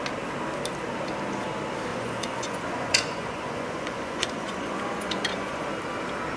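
A steel hex key turning in the bolts of a 3D printer's X-axis carriage block, making irregular light metallic clicks, the loudest about three seconds in, over a steady background hum.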